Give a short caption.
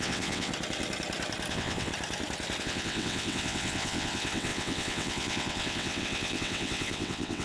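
Small engine of a homemade tractor running just after a cold start, firing rapidly and evenly.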